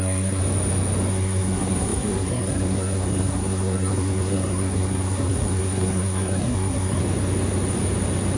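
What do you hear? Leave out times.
Cabin noise of a small high-wing propeller aircraft during its takeoff roll and climb-out.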